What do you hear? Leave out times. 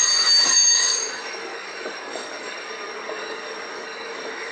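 Amtrak passenger train passing close by, wheels rolling and squealing on the rails.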